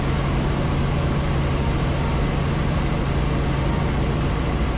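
Helicopter in flight: a loud, steady drone of engine and rotor with a constant low hum.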